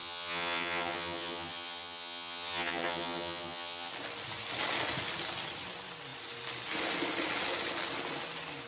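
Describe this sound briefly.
Upright vacuum cleaner running steadily while it sucks up small crunchy debris, which crackles and rattles through the machine.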